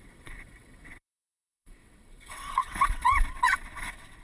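Weird, high-pitched vocal noises from a person: about five short yelps that rise and fall in pitch, coming in quick succession about halfway through.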